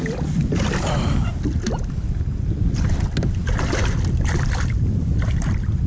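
Water slapping and splashing against a plastic fishing kayak's hull, over a low wind rumble on the microphone, with scattered short knocks and clicks from gear on the deck.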